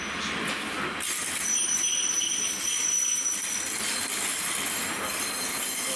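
Passenger train running past along the station tracks, a steady rumble of wheels on rail with a thin high-pitched wheel squeal held for a couple of seconds, followed by a lower squeal through the rest of the pass.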